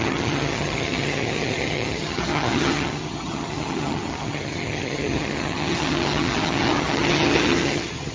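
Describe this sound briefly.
Small sea waves breaking and washing up a sandy beach.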